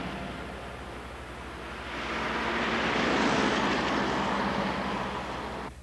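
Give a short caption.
Film soundtrack of a motor vehicle going by, its noise swelling to a peak and easing off.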